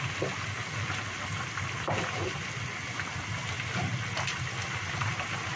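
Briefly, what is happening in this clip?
Vegetable and chicken-feet soup simmering in a wok with a steady hiss, stirred with a wooden spatula that knocks against the pan a few times.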